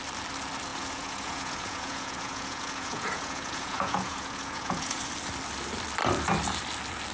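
Chopped squash frying in a stainless steel pot with a steady, quiet sizzle as chopped tomatoes go in. A few light clicks, then two sharper knocks about five and a half seconds in, as a wooden spoon strikes the pot.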